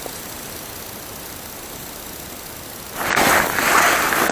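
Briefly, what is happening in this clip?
Fabric rustling in irregular bursts, from a jacket sleeve and tent cloth moving as the ice angler works his line by hand.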